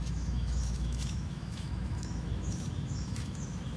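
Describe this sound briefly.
Dry leaves and small twigs crackling and snapping in scattered clicks as a kitten steps and paws through leaf litter. Short high bird chirps repeat in groups in the background over a steady low rumble.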